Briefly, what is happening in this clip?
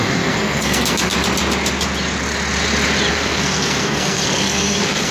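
A steady motor hum.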